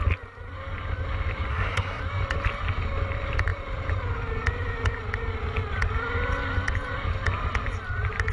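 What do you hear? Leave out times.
Electric dirt bike riding over a rough dirt track: the motor and chain drive whine, rising and falling in pitch with the throttle, over a heavy low rumble of wind on the microphone and scattered knocks and rattles from the bumps.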